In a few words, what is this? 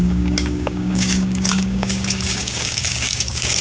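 paper wrapper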